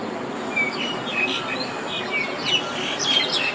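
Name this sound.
sparrow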